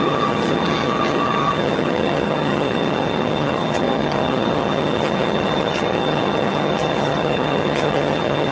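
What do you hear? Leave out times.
Steady running noise of a standing passenger train at a station, with a constant high-pitched whine and a few faint clicks.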